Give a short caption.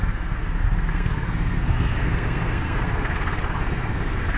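Military helicopter flying low overhead, its rotor and engine making a loud, steady, deep noise.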